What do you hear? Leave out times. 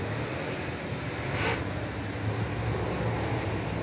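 A pack of limited late model dirt-track race cars at full throttle, their V8 engines revving up and down as they pass.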